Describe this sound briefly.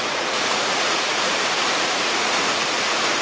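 Fast, muddy river water rushing over boulders in rapids, a loud steady rushing with no pauses.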